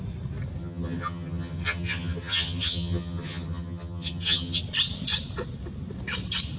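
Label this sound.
baby monkey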